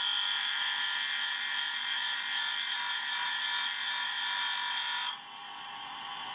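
Tool-and-cutter grinder's wheel grinding a hand-held steel tool bit: a steady, high-pitched grinding hiss. It drops off abruptly a little past five seconds in as the bit is lifted away, leaving the wheel spinning.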